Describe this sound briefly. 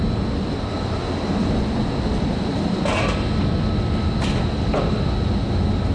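A sheet-metal boiler cover panel is handled and set down.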